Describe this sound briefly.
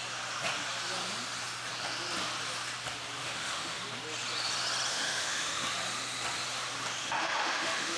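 Electric 1/10-scale RC buggies with 17.5-turn brushless motors racing on an indoor dirt track, motors whining as they speed up and slow down over tyre noise on the dirt.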